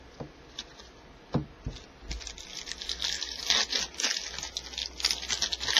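Foil wrapper of a baseball card pack being torn open and crinkled. A few light taps come first, then dense crinkling starts about two seconds in and grows louder toward the end.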